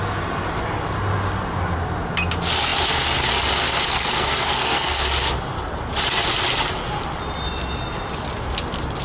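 Safescan banknote counter feeding a stack of $100 bills through at speed: a fast fluttering whir of paper for about three seconds, then a shorter burst after a brief pause. Light clicks and paper rustles of the bills being handled come before and after.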